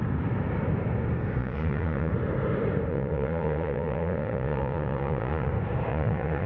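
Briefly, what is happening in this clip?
Jet engines of an Airbus A330 airliner at takeoff power during the takeoff roll: a steady, loud rush of noise with several steady engine tones running through it.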